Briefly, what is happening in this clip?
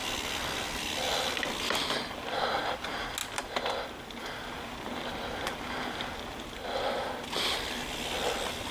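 Mountain bike riding fast along dirt singletrack, heard close up.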